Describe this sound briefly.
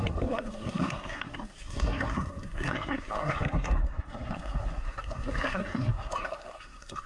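Muffled water sloshing and gurgling around an underwater camera, with bubbles and swimmers' fin kicks making irregular swells.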